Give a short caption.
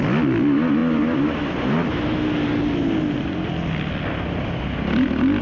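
Yamaha YFZ450R quad's single-cylinder four-stroke engine under hard racing throttle, its pitch rising and falling as it revs up and backs off.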